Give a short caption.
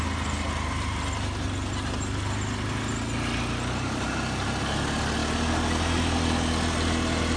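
Quad bike (ATV) engine running as it is ridden along a dirt track. The pitch is steady.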